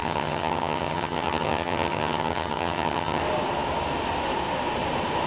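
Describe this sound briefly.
Makita cordless power wheelbarrow driving under its electric motor: a steady whine with a constant rushing noise behind it.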